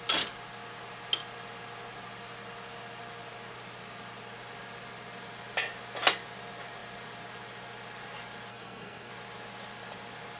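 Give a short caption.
Steady electrical hum with a fan-like whir, broken by a few sharp clicks.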